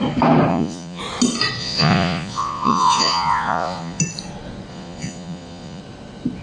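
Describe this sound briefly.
Fork clinking and scraping on a plate of instant noodles: several sharp clinks spread out, with quieter stretches between.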